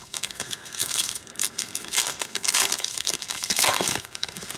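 The foil wrapper of a baseball card pack being torn open and crinkled by hand: irregular sharp crackles, the loudest about two and a half and three and a half seconds in.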